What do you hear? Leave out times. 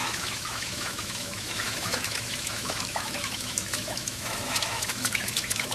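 Water running and trickling from a tap into a sink.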